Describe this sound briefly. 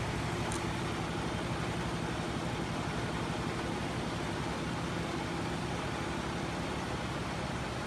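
A homemade flywheel-and-linkage magnet machine running steadily, driven by a small 12 V electric motor. Its spinning flywheel and drive give a continuous low hum.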